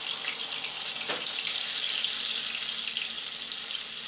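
Masala-coated sardines frying in hot oil in a pan: a steady, high sizzle of bubbling oil with an occasional small crackle.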